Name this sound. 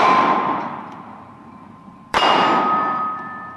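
gunshots on steel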